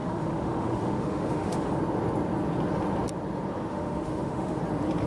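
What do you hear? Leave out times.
Steady road and engine noise heard from inside a moving car's cabin at cruising speed.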